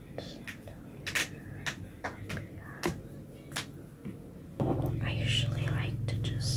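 Soft whispering voice with scattered sharp clicks and taps. About five seconds in, a steady low hum starts up beneath it.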